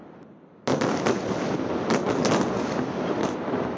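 Airstrike explosion: a sudden heavy blast about a second in, followed by several sharp cracks and a long rolling rumble that slowly dies away.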